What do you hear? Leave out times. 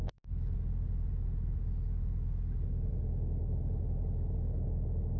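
Scania R450 truck's diesel engine running, a steady low rumble heard from inside the cab.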